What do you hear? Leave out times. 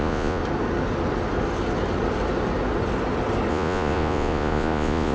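Diesel heavy equipment running steadily.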